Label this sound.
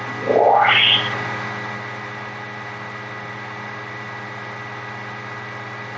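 electrical hum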